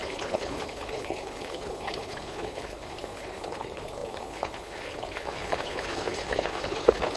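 Advancing Etna block-lava (aa) flow crackling and clinking: a steady patter of many small sharp clicks as the crusted blocks shift, with one louder click near the end.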